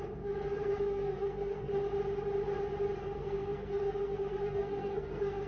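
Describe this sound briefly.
Siemens EMU A1 Skytrain car running along the track, heard from inside the car: a steady whine from the traction drive over a low rumble, holding one pitch at cruising speed.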